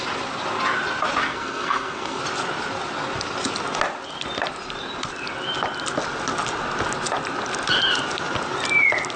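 A pestle stirring and mashing steamed pumpkin mash in a stainless steel bowl: a steady scraping with irregular sharp knocks of the pestle against the metal bowl, coming several a second from about three and a half seconds in.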